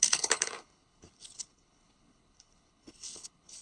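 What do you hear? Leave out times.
Satin ribbon rustling as it is pulled off its spool and handled on a tabletop.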